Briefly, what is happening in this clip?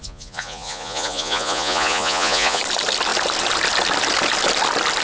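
String-tied roll of skin-on pork belly sizzling as it deep-fries in a pot of hot oil.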